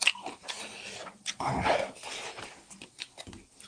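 Close-up eating sounds: chewing and fingers picking rice off steel plates, making many small irregular clicks and smacks, with one longer, louder noisy sound a little under two seconds in.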